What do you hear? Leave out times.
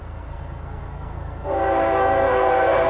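Florida East Coast Railway freight locomotive's air horn sounding the grade-crossing signal: long, long, short, long, each blast a chord of several notes and the last the loudest.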